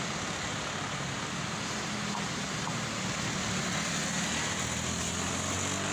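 Diesel engine of a Hino tour coach coming round a bend and passing close, growing louder from about three and a half seconds in, over the steady noise of cars and motorcycles on the road. Two short ticks sound about two and two and a half seconds in.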